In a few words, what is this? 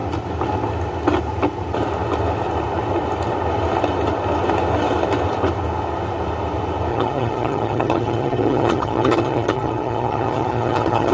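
storm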